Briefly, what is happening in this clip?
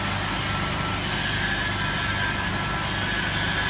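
RX-30L lab vacuum homogenizer mixer running.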